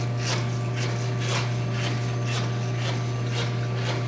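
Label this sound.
hum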